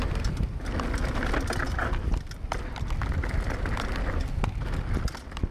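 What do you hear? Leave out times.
Cannondale Claymore mountain bike descending a dirt downhill trail at speed, heard from a GoPro mounted on the bike: a steady low rumble of wind on the microphone, tyres running over dirt, and a rapid rattle and clatter of the bike over bumps.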